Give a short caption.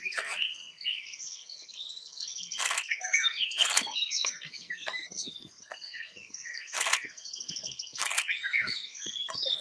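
Small birds chirping and calling almost without pause, many overlapping quick high calls.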